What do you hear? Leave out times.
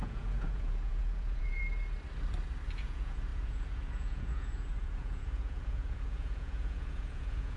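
Car engine and road noise heard from inside the car: a steady low rumble while it rolls and waits.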